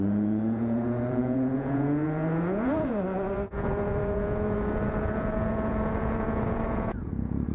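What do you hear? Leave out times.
Triumph Street Triple's three-cylinder engine under way, its pitch climbing steadily as the bike accelerates.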